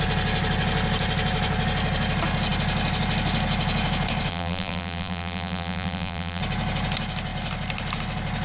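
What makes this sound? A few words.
log splitter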